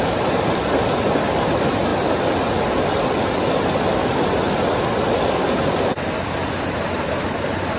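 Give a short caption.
Fast-moving flash-flood water rushing in a steady, even noise.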